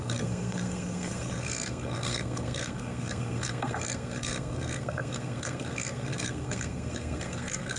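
HO-scale brass model steam locomotive (Canadian Pacific 4-4-4 Jubilee) running: faint, steady whir of its small electric motor and gears, with many small irregular clicks from the wheels and rods on the track.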